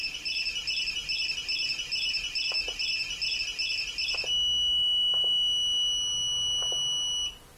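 Pololu Zumo robot's onboard buzzer sounding a fast, even stream of short high-pitched beeps. About four seconds in, it switches to one steady high tone.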